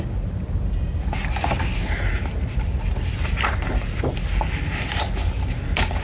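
Picture-book pages being turned and handled: soft paper rustling with a few sharp crinkles and taps, over a steady low background hum.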